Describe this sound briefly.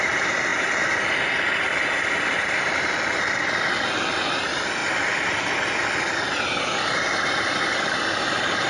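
MAPP gas hose torch burning with a steady hiss while it heats a joint on an aluminum AC coil for brazing.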